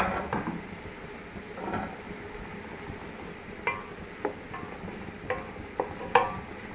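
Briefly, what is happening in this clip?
Chopped tomatoes, onions and green peppers sizzling in oil in a cooking pot with a steady hiss, while a spoon stirs them, clinking sharply against the pot at irregular moments.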